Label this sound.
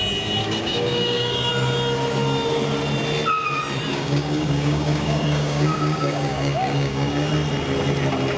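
car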